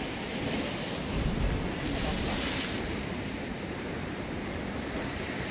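Sea waves surging and washing over shore rocks, with a hissing wash about two to three seconds in. Wind buffets the microphone in low gusts, once near the start and again at the end.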